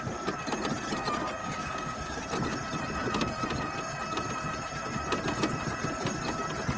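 EGO Z6 electric zero-turn mower driving with its blades off: a steady high whine, with rattling and clicking over a rough low rumble.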